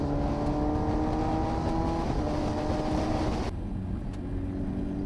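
Kawasaki Ninja 1000SX inline-four engine pulling on the move, its note climbing steadily, then dropping to a lower note a little past halfway, with wind rush throughout.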